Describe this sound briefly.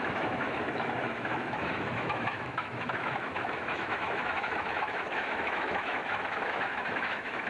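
Horse-drawn covered wagon rolling on gravel: a steady, dense rattle and clatter of wheels and rig that goes on without a break.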